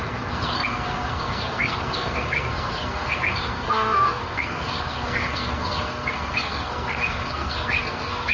Grugapark, Virchowstr. 167 a, Essen, Deutschland - essen, gruga park, bird free fly areal
Im Gruga Park in der Vogelfreiflug Anlage. Die Klänge der Vogelstimmen.
Inside the Gruga Park in an areal where birds are caged but are enabled to fly around. The sound of the bird voices.
Projekt - Stadtklang//: Hörorte - topographic field recordings and social ambiences
Essen, Germany, 8 April 2014, 15:00